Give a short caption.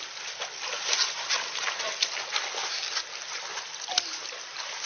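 Splashing of a child swimming front crawl in a pool.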